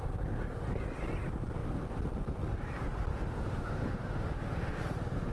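Royal Enfield Meteor 350's single-cylinder engine running at a steady cruise, heard from the rider's seat with wind rushing over the microphone.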